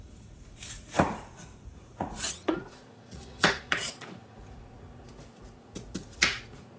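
A Chinese cleaver chopping an onion on a wooden cutting board: about a dozen sharp knocks of the blade striking the board, irregularly spaced and some in quick little groups.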